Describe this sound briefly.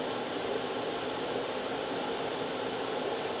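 Shaper Origin handheld CNC router running a light inside cut in a cherry inlay piece, a steady hiss.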